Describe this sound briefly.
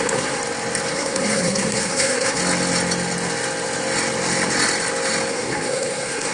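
Steady whine of the small electric motors and gearing of scale-model construction machines: a rotating trommel screen and conveyor. A lower hum comes and goes several times, and sand and grit tick lightly as it pours through the drum.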